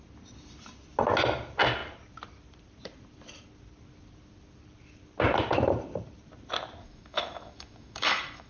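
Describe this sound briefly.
Wooden parts of a hand-built model gearbox knocking and clacking as they are handled and set down: scattered light clicks.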